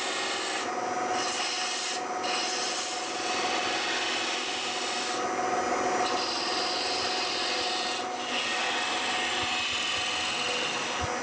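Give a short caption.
Wood lathe running with a steady hum while a turning tool cuts the spinning ash blank, a continuous rough scraping hiss of shavings coming off. The cutting breaks off briefly a few times when the tool is lifted.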